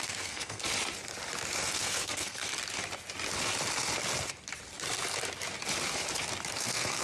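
Crumpled white packing paper crinkling and rustling as it is pulled out of a cardboard shipping box, in an irregular run of crackles with a brief lull about halfway through.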